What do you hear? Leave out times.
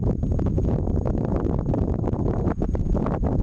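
Wind buffeting the camera's microphone, loud and gusty, with most of its noise low down.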